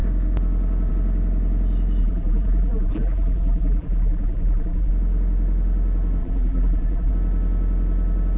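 Kubota LX3310's three-cylinder diesel engine running steadily, with a sharp click under half a second in.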